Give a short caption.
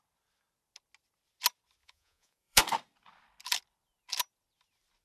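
A 12-gauge pump-action shotgun (Rock Island All Gen 12) is fired shot after shot, with the clack of the pump being racked between shots.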